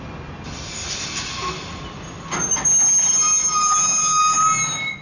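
Freight train wagons rolling past with their steel wheels screeching on the rails: a hissing screech about a second in, then from about two and a half seconds a loud squeal on several steady high pitches that cuts off suddenly near the end.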